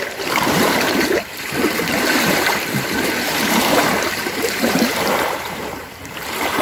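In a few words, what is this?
lake waves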